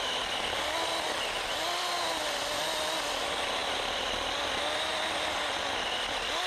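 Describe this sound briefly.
Small 6-inch chainsaw cutting through a downed tree trunk. Its pitch dips and wavers as the chain loads in the cut, and it starts and stops abruptly.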